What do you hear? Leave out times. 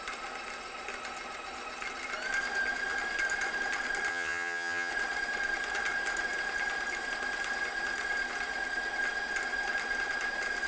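Stand mixer motor running steadily, its flat beater creaming butter and sugar in a stainless steel bowl.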